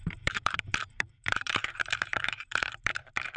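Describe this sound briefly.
Rapid, irregular clatter of clicks and knocks from a GoPro camera jolting in its harness mount on a running dog, over a rushing noise.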